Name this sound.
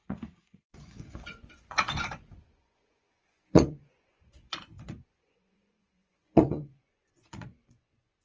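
glass jar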